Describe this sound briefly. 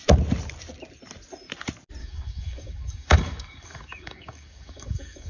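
A heavy thud as a large log is set down on a stump chopping block.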